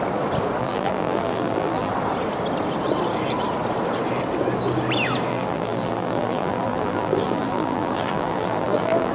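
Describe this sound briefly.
Open wetland ambience: scattered short bird calls and chirps over a steady background hiss.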